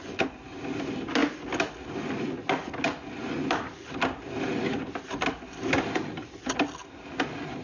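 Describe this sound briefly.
Sewer inspection camera's push cable being pulled back by hand and coiled into its reel: irregular rubbing and clattering with many small clicks.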